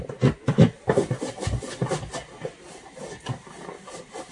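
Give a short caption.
Hand-handling noises.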